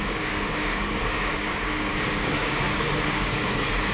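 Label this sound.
jetski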